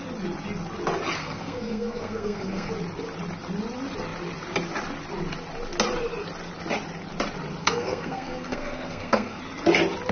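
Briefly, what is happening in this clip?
Spatula scraping and knocking against the side of a metal kadai as thick chicken curry is stirred, in irregular clicks and scrapes.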